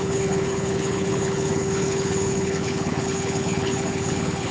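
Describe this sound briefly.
Portable bucket milking machine's 1 HP vacuum pump running steadily under load, with a strong even hum, while its teat cups milk a cow.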